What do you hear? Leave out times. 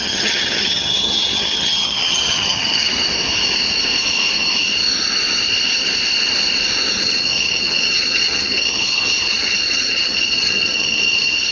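Northrop Grumman X-47B's Pratt & Whitney F100 turbofan running at low power on deck, a steady high whine.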